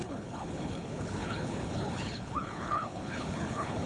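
Ocean surf washing and churning through the shallows, with waves breaking beyond, a steady dense rush of water.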